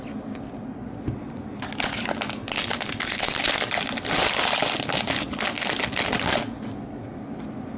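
Foil wrapper of a 2019 Bowman Draft jumbo pack being torn open and crinkled by hand: a crackling rustle that starts about two seconds in, is loudest around the middle, and stops abruptly about a second before the end.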